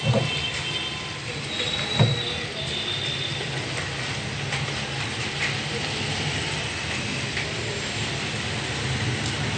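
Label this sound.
washing machine panel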